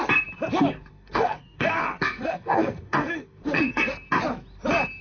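Fighters' short shouted battle cries and grunts, about three a second, come in quick succession during a kung fu sword-and-staff fight. A thin high ringing tone comes and goes a few times among them.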